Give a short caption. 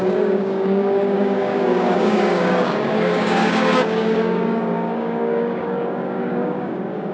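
Several four-cylinder mini stock race cars running laps on a dirt oval. Their engines rise and fall in pitch through the corners and down the straights, overlapping one another.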